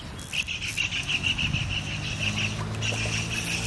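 An insect chirping in a high, rapid pulsing call of about five pulses a second, starting about half a second in, over a low, steady motor hum.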